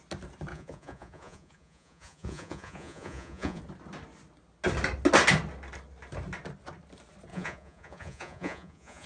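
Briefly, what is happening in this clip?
A speaker and its mounting ring being handled and fitted by hand: scattered knocks, clicks and rustling of parts being shifted and pressed together.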